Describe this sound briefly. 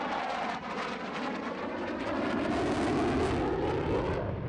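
F-35 Lightning II fighter jet flying a high-power turn on afterburner.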